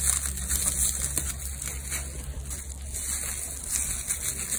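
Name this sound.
plastic film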